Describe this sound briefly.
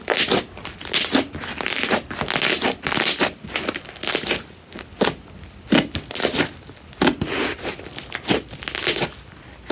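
Hands stretching and squishing fluffy slime.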